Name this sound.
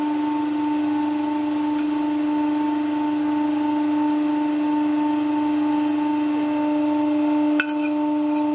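hydraulic press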